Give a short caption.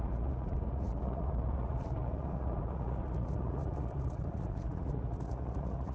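Dual-sport motorcycle engine running steadily as the bike rides a rough dirt trail, heard from the bike itself.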